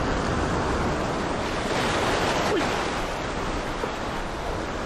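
Gulf surf washing and foaming close by in shallow water, with a wave surging in louder about two seconds in.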